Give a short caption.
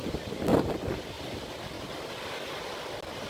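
Surf breaking on a rocky beach, with wind buffeting the microphone.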